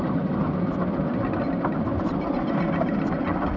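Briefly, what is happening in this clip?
A railcart's engine running steadily at an even pitch as the cart rides along the rails.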